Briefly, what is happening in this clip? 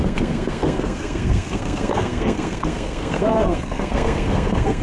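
Wind buffeting the microphone of a camera riding on a titanium hardtail mountain bike as it rolls down a dirt and rock singletrack, with tyre noise and small rattles and knocks from the bike over the bumps.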